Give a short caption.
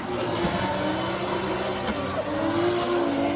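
Drift cars in tandem at high revs, engine pitch swinging up and down with the throttle over the hiss of spinning tyres; one is a BMW F22 with a turbocharged B58 straight-six.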